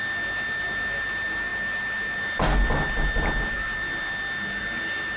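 A single loud thump nearly two and a half seconds in, heaviest in the low end and fading over about a second, over a steady faint high-pitched whine.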